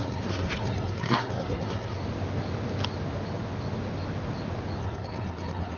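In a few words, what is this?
cricket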